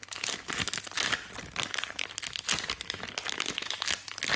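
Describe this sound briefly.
Crinkling and rustling of a plastic zip-lock bag as pink slime is squeezed and handled through it, in separate bursts with quiet gaps and a long dense stretch of crackling late on. Earlier there are short bursts of handling on a small zippered coin purse.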